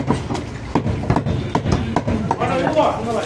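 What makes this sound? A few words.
meat cleaver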